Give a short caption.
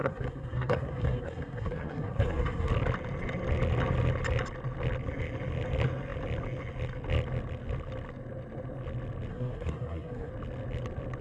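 Wind buffeting the microphone of a camera riding on a mountain bike, over the rumble of tyres on a dirt trail, with frequent knocks and rattles as the bike goes over bumps.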